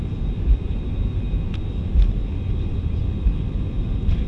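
Airbus A320 cabin noise while taxiing: a steady low rumble from the airliner rolling on the ground, with a faint high engine whine. A few light clicks or rattles are heard.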